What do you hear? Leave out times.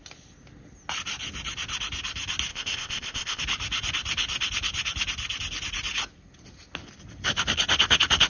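Sanding stick rubbing across a clear plastic model-car window part, scuffing it: a steady scratchy hiss in long runs broken by short pauses.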